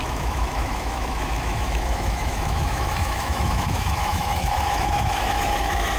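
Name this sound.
van engine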